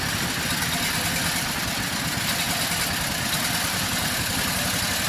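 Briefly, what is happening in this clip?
Engine of a British Anzani Iron Horse two-wheeled walking tractor running steadily under load as it pulls a plough through the soil.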